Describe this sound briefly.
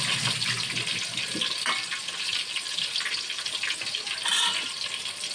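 Whole spices, crushed garlic and green chillies sizzling in hot oil in an aluminium pot, a steady crackling hiss with a few louder pops.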